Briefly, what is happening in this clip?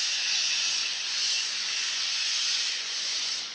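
Steam locomotive Tornado, an LNER A1 Pacific, hissing loudly as steam escapes.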